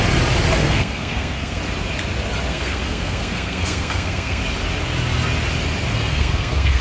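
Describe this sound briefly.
Snails in their shells being stirred with a metal ladle in a metal pot.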